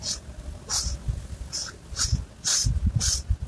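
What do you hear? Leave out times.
A man breathing hard through push-ups.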